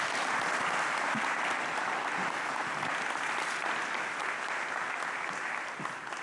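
Audience applauding, fairly faint, the clapping dying away near the end.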